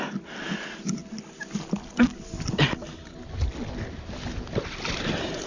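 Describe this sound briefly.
A person moving on foot through tall grass, breathing hard.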